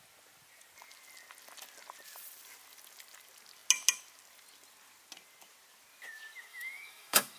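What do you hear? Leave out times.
Scattered sharp metal clanks and clicks of cookware being handled at a wood-fired stove (pot lid, oven door and baking pan).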